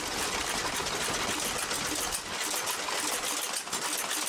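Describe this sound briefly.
Antique stationary flywheel gas engines running, a rapid, busy mechanical clatter.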